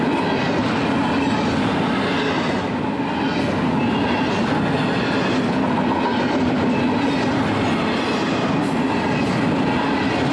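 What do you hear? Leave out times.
Union Pacific double-stack container train cars rolling past: a loud, steady rumble of steel wheels on rail with a regular clicking over the rail joints.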